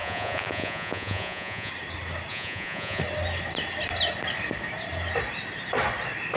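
Outdoor ambience with faint bird chirps, a few sharp clicks in the middle, and two short noisy bursts near the end.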